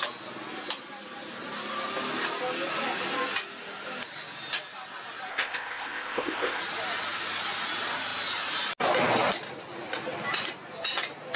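Hammer blows on a leaf-spring steel cleaver blank on a stump anvil: a few scattered strikes over a steady hiss. After a sudden cut about eight and a half seconds in come a brief loud rush of noise and a quick run of strikes on the glowing hot steel.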